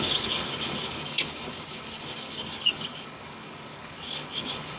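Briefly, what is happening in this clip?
Whiteboard eraser wiping across a whiteboard in quick back-and-forth strokes, faint.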